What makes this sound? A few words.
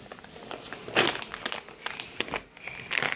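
handling noise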